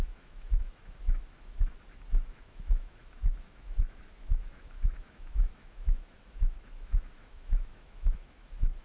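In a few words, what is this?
footsteps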